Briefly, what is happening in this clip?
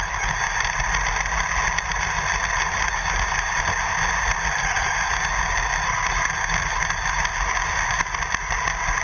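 Radio-controlled car driving fast over grass, heard from a camera mounted on the car: steady motor and drivetrain whine mixed with rushing wind and rumble from the wheels on the turf.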